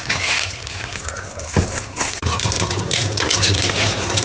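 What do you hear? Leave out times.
Aluminium foil crinkling and crumpling as it is pressed and folded tightly around a whole goose.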